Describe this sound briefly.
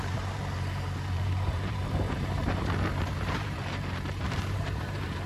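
Motor scooter engine running steadily under way, with wind rushing over the microphone.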